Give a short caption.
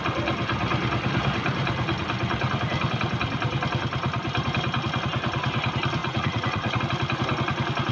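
Hero Passion Pro's single-cylinder four-stroke engine idling steadily, the idle speed rising slightly as the carburettor's idle screw is turned in. The idle had been set too low, below about 1000 rpm, which makes the bike stall often.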